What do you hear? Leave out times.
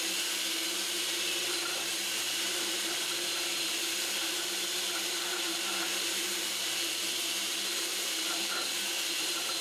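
Homemade belt grinder running steadily, a constant hiss over a steady motor hum.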